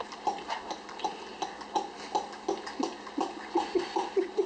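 Plunger-style hand food chopper pumped up and down on cilantro: a rapid run of short clacking strokes that quicken to about four or five a second near the end.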